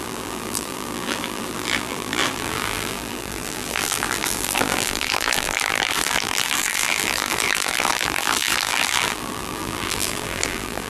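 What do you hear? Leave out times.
Crisp lettuce salad being eaten.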